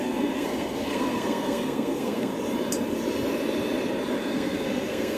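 A 100,000 BTU propane wok burner running on high under an empty wok, a steady rushing noise.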